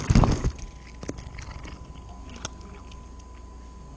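Cat crunching dry kibble right at the microphone: a loud low thump about half a second in, then scattered crunches and clicks that thin out.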